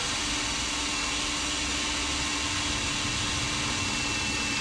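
Handheld power drill with a new, sharp bit boring through a painted metal boat panel, running steadily without a break. A faint steady tone sits under the drilling noise for most of the run.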